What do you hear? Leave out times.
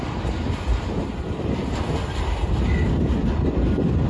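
Freight train's autorack cars rolling past.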